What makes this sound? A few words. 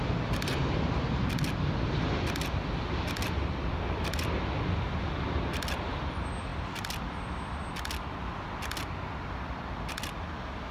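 jet airliner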